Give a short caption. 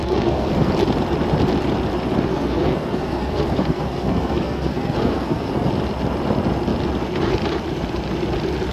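Wind rushing over an action camera's microphone, mixed with the tyres rumbling and the bike rattling on a loose gravel track as a mountain bike descends at about 30 to 35 km/h. The noise is loud and steady throughout.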